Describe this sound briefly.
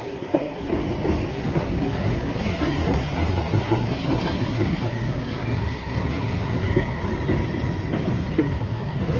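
A steam-hauled train of passenger coaches crossing a girder railway bridge.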